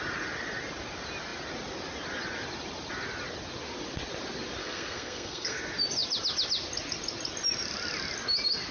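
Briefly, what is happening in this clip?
Dawn birdsong in open country.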